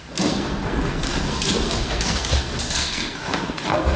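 Running footsteps, a quick irregular series of thuds and taps on a hard floor.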